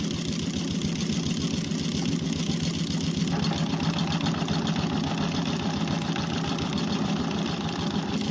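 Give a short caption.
Stationary engine on a tube-well drilling rig running steadily at constant speed with a rapid, even beat.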